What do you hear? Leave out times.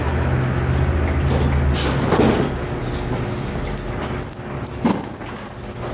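A Maine Coon kitten's paws and claws on a hard tabletop.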